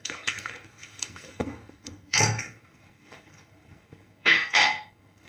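Water poured from a drinking glass into a plastic mixing bowl, followed by sharp knocks and clinks of the glass and kitchenware against a stone counter: one about two seconds in, then two close together near the end.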